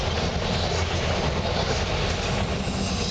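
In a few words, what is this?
freight train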